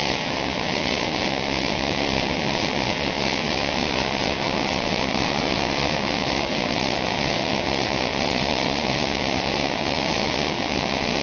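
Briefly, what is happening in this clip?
Rushing floodwater.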